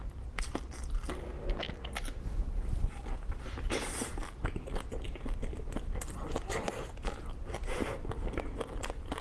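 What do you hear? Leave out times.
Close-miked eating sounds of a person biting into and chewing a cheese-filled bun topped with pork floss and seaweed flakes, with frequent sharp crackly clicks as she chews.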